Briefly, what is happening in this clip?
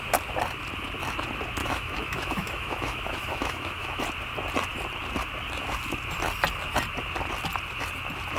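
Several people chewing and biting into leafy lettuce wraps of stir-fried pork and kimchi, with irregular wet crunches and the clicks of chopsticks on a metal cauldron lid, over a steady high drone.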